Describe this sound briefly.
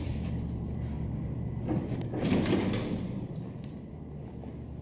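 Vintage Otis traction elevator.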